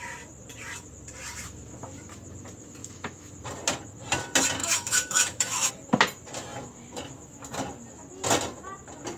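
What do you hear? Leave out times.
Small metal frying pans clinking and scraping against a gas stove and each other as they are lifted, tilted and set back down while thin pancake skins are made.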